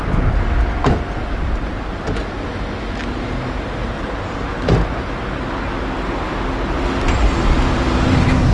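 Low, steady rumble of a slow diesel-hauled train moving away, the DE701 diesel locomotive pulling a string of unpowered KiHa railcars. It is broken by two sharp clicks, about half a second in and again about four and a half seconds in.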